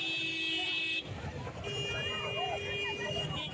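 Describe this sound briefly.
Vehicle horns in long held blasts over crowd chatter and street traffic.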